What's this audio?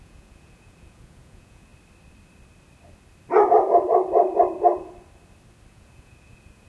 Dog bark, Cricket, Rumble, Traffic, Human movements, Open window, -23LUFS
Recorded in Budapest (Hungary) with a Zoom H1.
growling, insects, night, dog, movement, sigh, growl, animal, field-recording, barking, bark, traffic, cricket, nature, human, talk, rumble, window, distant, ambience, open